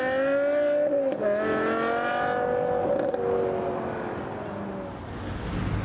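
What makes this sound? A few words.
car exhaust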